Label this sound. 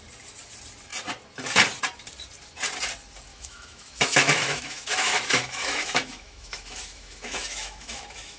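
metal parts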